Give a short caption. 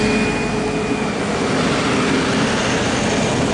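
Boeing 737 MAX 8-200 airliner's CFM LEAP-1B turbofan engines running at taxi power.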